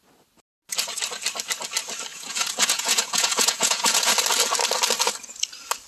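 Footsteps crunching in cold, dry snow: a dense, crackling run of crunches for about four seconds, then a few single clicks.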